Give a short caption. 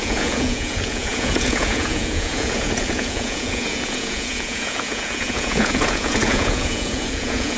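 Ibis Ripley 29er mountain bike ridden along a trail: a steady rush of tyre and wind noise with frequent knocks and rattles from the bike over rough ground, and a steady high buzz underneath.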